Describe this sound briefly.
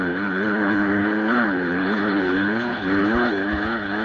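Honda CRF250 dirt bike's single-cylinder four-stroke engine ridden hard, heard from a camera on the bike: several long bursts of throttle with the revs rising and falling through the gears, and quieter off-throttle stretches between them with clattering over the bumps.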